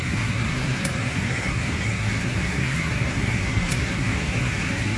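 Steady whir of cooling fans, with two faint high ticks, about half a second in and about three and a half seconds in.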